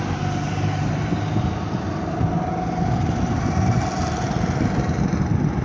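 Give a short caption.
Hino diesel truck's engine running with a steady low drone.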